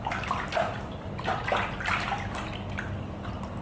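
Water splashing and trickling in a wooden foot-bath tub as hands wash a pair of feet in it: a string of short splashes over the first three seconds, the loudest a little under a second in.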